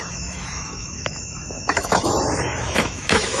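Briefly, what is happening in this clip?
Skateboard on a concrete quarterpipe: stretches of the wheels rolling over the concrete, broken by several clusters of sharp clacks and slaps as the board strikes the metal coping and the ground during fakie noseblunt attempts, including the board clattering away after a bail.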